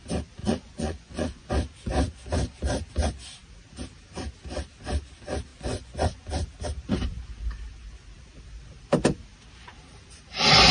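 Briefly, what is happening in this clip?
Pencil sketching on a sketchbook page.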